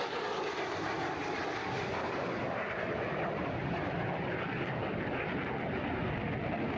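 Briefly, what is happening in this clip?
Loud jet noise from an F-22 Raptor's twin Pratt & Whitney F119 turbofans on a display pass.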